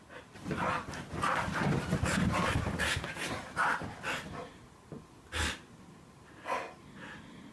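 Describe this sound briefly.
A pit bull and a husky play-fighting, breathing hard and panting in short irregular bursts as they mouth at each other.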